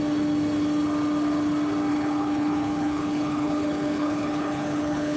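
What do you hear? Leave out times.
CNC wood router's spindle milling a wood panel: a loud, steady spindle whine over the noise of the cut.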